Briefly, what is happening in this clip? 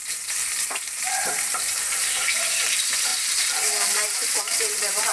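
Mustard oil sizzling as it heats in a non-stick wok.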